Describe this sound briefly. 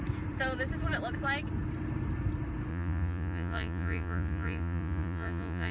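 Car cabin noise while driving: a steady low road rumble with a faint engine hum, with short scattered sounds over it.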